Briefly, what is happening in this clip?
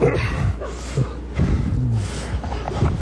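A man's strained grunts and groans, short cries falling in pitch, with scuffling and heavy breathing, during a struggle as he is held on the ground.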